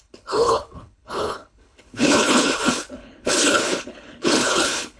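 A woman gasps a few times just after a sneeze, then blows her nose hard into a tissue, three long noisy blasts in a row.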